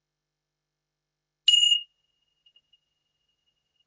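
A meditation bell struck once, giving a bright, high ring that dies away quickly and then trails off faintly. It signals the end of a mindfulness practice.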